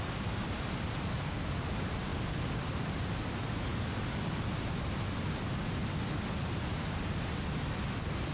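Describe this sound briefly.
Heavy rain falling in a steady, even downpour.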